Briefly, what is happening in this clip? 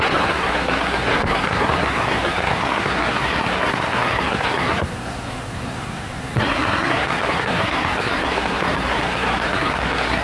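Steady hiss and crackle of an old film soundtrack, with a few sharp clicks and the noise level jumping up and down at several points.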